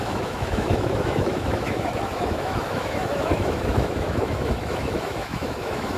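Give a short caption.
Shallow river water rushing and splashing down a rocky cascade, a steady noise that starts suddenly.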